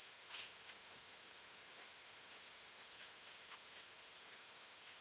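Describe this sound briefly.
A steady, high-pitched insect drone that never breaks, with a few faint clicks scattered through it.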